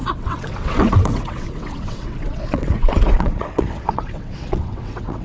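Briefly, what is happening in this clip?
A wet dog being hauled out of the river onto an inflatable paddleboard: water splashing and dripping, with irregular knocks and scrapes of paws and body on the board.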